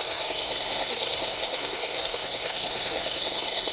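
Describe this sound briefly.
Model mine engine, a modified Elmer Verburg design, running fast on compressed air with a quick, even exhaust beat and a constant hiss of air leaking from the still-unsealed engine.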